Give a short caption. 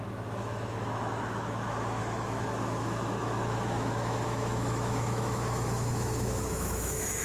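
Embraer Phenom 300 business jet's twin turbofan engines during its landing rollout.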